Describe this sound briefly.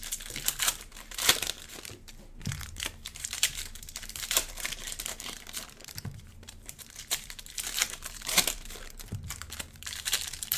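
Cellophane wrappers of Prizm basketball cello packs crinkling and tearing as the packs are ripped open.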